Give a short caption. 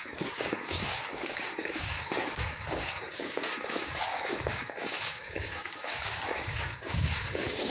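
Footsteps through dry grass and fallen leaves, with irregular crackling and rustling throughout.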